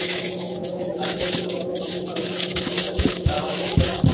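Wooden rolling pin rolling out bread dough on a table: soft rustling of gloved hands and dough at first, then a few sharp knocks of the pin against the tabletop in the second half, the loudest a little after three and a half seconds in.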